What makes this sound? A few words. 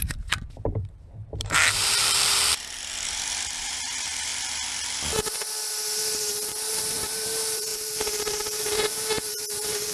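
angle grinder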